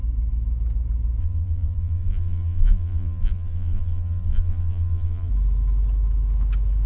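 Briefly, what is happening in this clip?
Chevy K3500's 454 big-block V8 running while the truck is driven, heard inside the cab as a steady low rumble.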